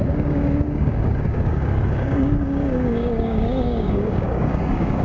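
Bajaj Pulsar NS125 motorcycle engine running while riding, a steady low rumble mixed with wind noise on the microphone. Its note wavers and falls between about two and four seconds in.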